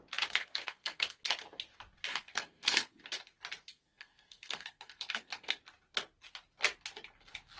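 Pikmi Pops toy's plastic wrapper crinkling and crackling in irregular bursts as a child tears and pulls it open by hand.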